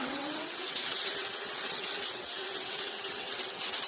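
Drift car's engine revving up and then held at high revs while the rear tyres spin and smoke in a donut, with a loud hiss of tyre noise over the engine note.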